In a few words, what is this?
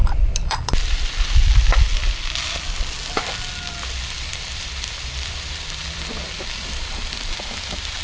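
frying food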